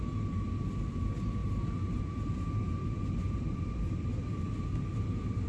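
Jet airliner cabin noise during the climb after takeoff: the engines and airflow make a steady low rumble with a thin steady whine above it, heard from a window seat inside the cabin.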